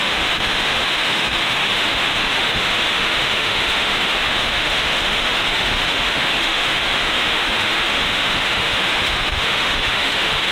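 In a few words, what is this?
radio static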